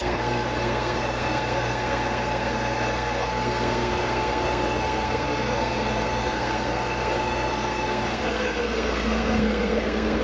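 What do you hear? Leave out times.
Metal lathe turning a 2.5-inch bar of 1144 stressproof steel with an insert tool: steady machine whine with the noise of the cut.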